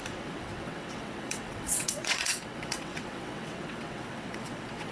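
Plastic clicks from handling a GoPro HD Hero's clear waterproof housing and its plastic mount: a few small clicks, with a short cluster of sharper clicks a little after two seconds in, over a steady low hiss.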